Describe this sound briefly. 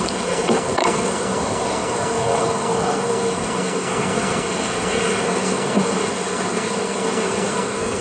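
Honeybees buzzing over an open hive frame, a steady hum.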